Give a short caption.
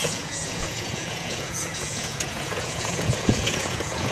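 RC rock crawler climbing slowly over loose rocks: a steady low drivetrain noise with occasional scrapes and knocks of tyres and chassis on stone.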